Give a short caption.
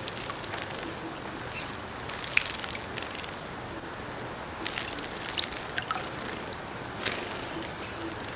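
Small songbirds chirping with many short, high calls, including a couple of quick runs of rapid notes, over a steady faint hiss. Light splashing from birds bathing in a birdbath mixes in.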